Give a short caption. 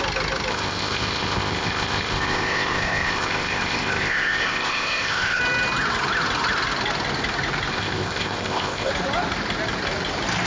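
Vintage tractor engines running as the tractors drive slowly past one after another, with people talking over them.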